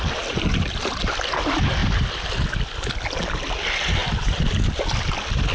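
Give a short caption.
Water rushing and splashing along the nose of a Tower Yachtsman inflatable stand-up paddle board as it is paddled hard, with wind buffeting the microphone.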